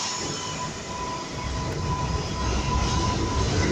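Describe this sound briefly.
R62A subway train pulling out of the station.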